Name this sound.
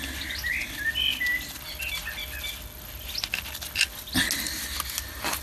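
birds and tools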